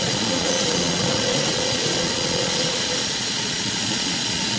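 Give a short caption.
Steam hissing steadily from a standing steam locomotive in steam.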